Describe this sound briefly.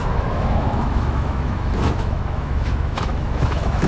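Footsteps on a sidewalk over a steady low street rumble.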